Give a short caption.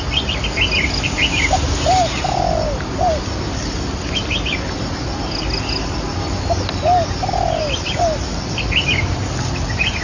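Birds calling outdoors.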